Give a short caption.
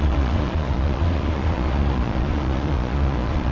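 Steady low outdoor background rumble.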